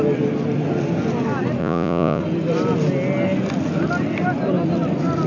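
A large crowd of men's voices, many people talking and calling at once in a steady, dense hubbub.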